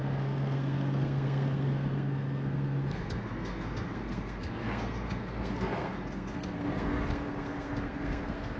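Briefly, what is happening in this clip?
Ford Focus ST cruising, heard from inside the cabin: steady tyre and road noise under a constant engine hum.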